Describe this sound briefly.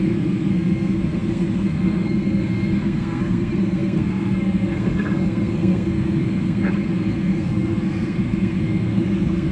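Steady low droning rumble of a vehicle in motion, heard from inside it, even and unbroken throughout, with two strong steady hum tones in the low range.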